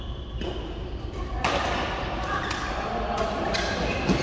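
Badminton rally in a large sports hall: several sharp racket strikes on the shuttlecock and thuds of players' feet on the court.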